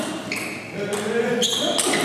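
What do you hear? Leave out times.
Table tennis rally in a large hall: a fast run of sharp ball clicks off bats and table, with a voice among them.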